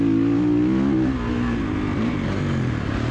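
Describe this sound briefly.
Motocross dirt bike engine being ridden hard, its pitch rising and falling over and over as the throttle is opened and closed through the gears.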